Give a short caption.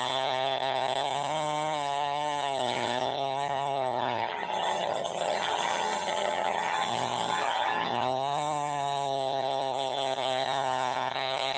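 Husqvarna 390XP two-stroke chainsaw at full throttle, milling lengthwise through a Douglas fir log with a ripping chain on a 28-inch bar.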